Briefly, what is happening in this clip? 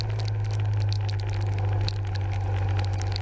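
Yamaha SR400's air-cooled single-cylinder engine running at a steady cruise, with a constant crackle of raindrops hitting the camera housing and spray hiss from the wet road.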